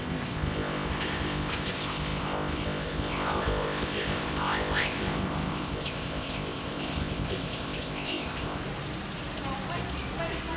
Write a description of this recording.
TONIC OR FUNDAMENTAL SOUND: WIND, SOUND SIGNALS: VOICES, BALL BOUNCE, GIRL SCREAMS, BIRDS, CARS, MOTORCYCLE, CAR HORN, CAR ENGINE, MOTORCYCLE ENGINE, SOUND MARK: URBAN